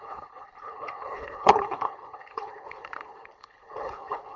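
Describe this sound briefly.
Mountain bike rattling and knocking as it descends a wet, muddy singletrack, heard through a cheap action camera's muffled microphone.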